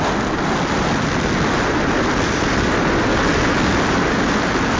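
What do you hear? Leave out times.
Loud rush of airflow over a radio-controlled model airplane's onboard camera microphone in flight. It is an even noise with no clear motor pitch, swelling and easing as the plane manoeuvres.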